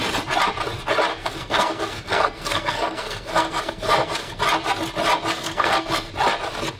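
Hand body file rasping along the edge of a car's sheet-metal bonnet panel in repeated strokes, about two to three a second, rounding the panel edge back to a radius during metal finishing. A single low knock sounds near the end.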